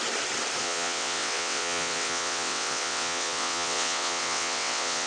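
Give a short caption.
Shallow forest stream running over rocks.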